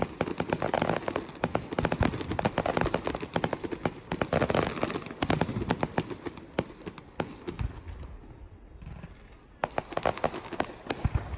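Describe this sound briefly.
Fireworks display.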